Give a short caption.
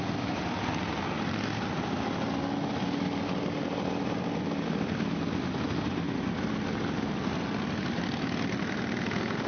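A long column of motorcycles, largely Harley-Davidson V-twins, riding past at low speed. Their engines blend into a loud, steady, overlapping drone.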